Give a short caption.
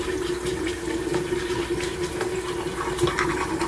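Teeth being brushed, with a tap running steadily into the sink.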